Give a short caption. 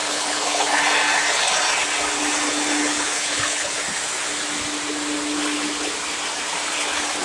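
Lionel O gauge model trains running on the track: a steady rolling hiss with a constant hum underneath.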